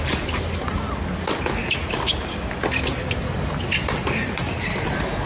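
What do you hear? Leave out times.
Tennis rally on a hard court: sharp pops of rackets striking the ball.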